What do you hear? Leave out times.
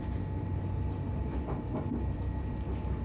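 Passenger train running along the track, heard from inside the carriage: a steady low rumble.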